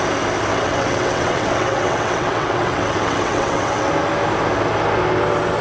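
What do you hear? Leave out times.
A large Caterpillar excavator's diesel engine running steadily under working load.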